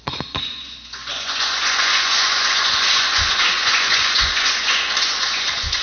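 Two sharp claps, then a small audience applauding steadily from about half a second in, dying away at the very end.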